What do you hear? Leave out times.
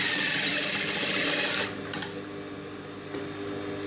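Industrial sewing machine stitching a silk brocade border strip. It runs briefly.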